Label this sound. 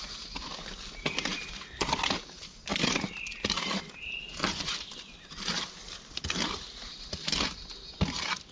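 knocking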